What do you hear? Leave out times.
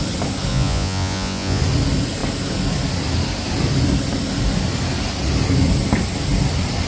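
Carpet-cleaning extraction wand hissing.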